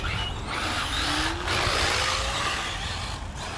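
Electric radio-controlled cars, an Arrma 1/8 buggy and a Traxxas Slash, driving on concrete: a loud rasp of motors and tyres that drops out briefly twice, with a rising motor whine about a second in.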